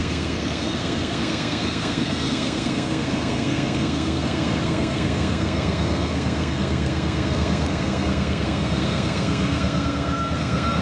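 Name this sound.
diesel locomotive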